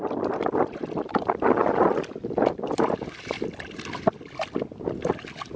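Bare feet wading through shallow liquid mud, with irregular sloshing, sucking and splashing steps.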